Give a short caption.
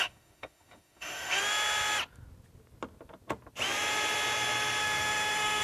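Hilti cordless drill driver spinning out the screws holding a piece of wheel-well trim.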